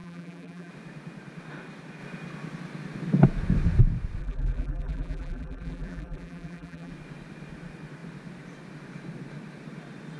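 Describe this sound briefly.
Steady whir of room ventilation, a fan or air-conditioning unit.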